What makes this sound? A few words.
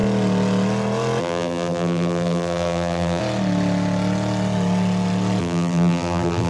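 truck engine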